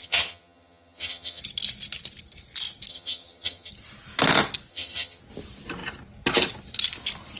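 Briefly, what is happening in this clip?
Plastic parts of a transforming ambulance robot toy clicking and snapping as they are folded into place by hand, with light scraping between the clicks. The clicks come irregularly.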